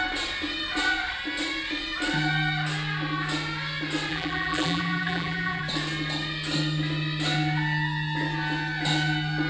中壢永福宮, Zhongli Dist., Taoyuan City - Din TaoßLeader of the parade
Din TaoßLeader of the parade, Traffic sound, In the square of the temple
中壢區, 桃園市, 臺灣, 10 August 2017